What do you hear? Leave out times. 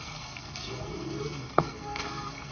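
A wooden spoon stirring pasta in a large stainless steel pot of boiling water, knocking sharply against the pot's side a few times, over a steady hiss from the cooking on the stove.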